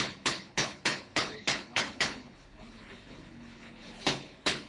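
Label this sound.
hammer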